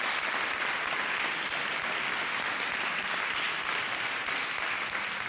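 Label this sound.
applause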